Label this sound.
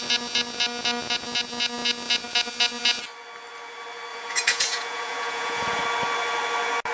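TIG welder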